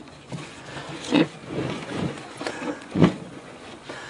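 Knocks and scuffs from a wooden planter box being pushed into place against the house wall over the deck boards, with two louder knocks, one about a third of the way in and one near the end.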